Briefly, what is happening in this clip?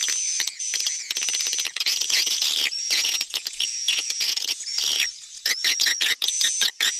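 Swiftlet lure recording playing.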